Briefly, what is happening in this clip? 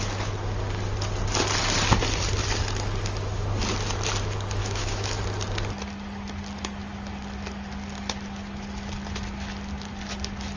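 Plastic courier mailer bag crinkling and rustling as it is handled, cut with scissors and torn open.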